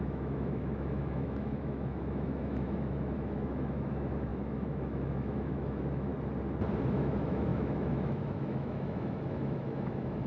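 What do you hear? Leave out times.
Steady in-cabin drone of an Embraer 190 jet airliner in cruise: the rush of airflow over the fuselage with the low hum of its GE CF34 turbofan engines, heard from a window seat beside the wing.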